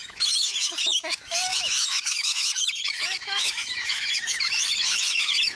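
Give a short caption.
A large flock of rainbow lorikeets feeding, calling shrilly and continuously in a dense overlapping din of squawks and chatter.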